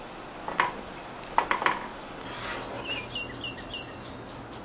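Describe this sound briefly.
Metal spoon clinking against a stainless steel pot while milk and ice cream are stirred.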